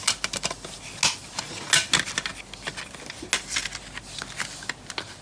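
Plastic CD jewel case clicking and clacking as a disc is pressed onto its centre hub and the case is closed: a string of sharp clicks, the loudest around a second in.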